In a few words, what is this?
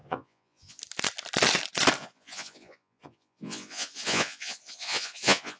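foil wrapper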